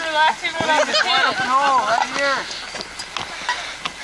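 Several people shouting and calling out without words in the middle of a lively outdoor game, dying down after about two and a half seconds. A few sharp knocks are heard, the loudest right at the start and two more near the end.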